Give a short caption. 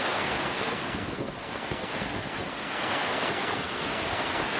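Mountain stream waterfall cascading down a rock gorge into a pool: a loud, steady rush of falling water, dipping briefly a few times.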